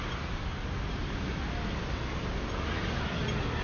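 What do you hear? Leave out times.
Busy city street ambience.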